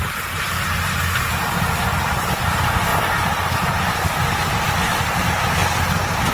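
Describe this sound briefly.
Kubota DC105X combine harvester's diesel engine and threshing machinery running steadily as it cuts rice, growing gradually louder as it approaches.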